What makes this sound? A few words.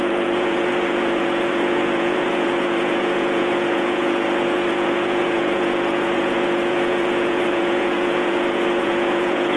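lion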